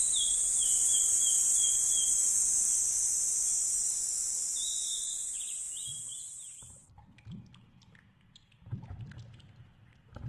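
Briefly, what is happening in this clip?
A steady, loud, high-pitched drone of cicadas swells in and fades out again, with birds chirping over it. Before and after it come low, muffled underwater gurgling and knocks of pool water.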